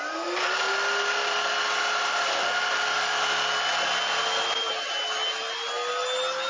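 Hericaine H11 cordless stick vacuum with its bristle-brush floor head running and sucking up torn tissue paper. The motor whine rises as it spins up at the start, with louder suction noise for about four seconds, then the sound drops quieter and the whine wavers slightly for the rest.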